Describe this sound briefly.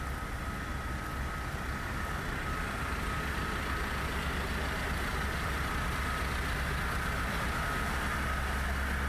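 Diesel engines of a slow convoy of large farm tractors running steadily in a city street, a constant low drone.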